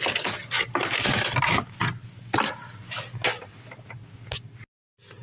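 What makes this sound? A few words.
dishwasher parts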